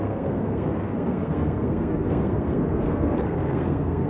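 Loud, steady rushing roar of jet engine noise, growing a little louder toward the middle.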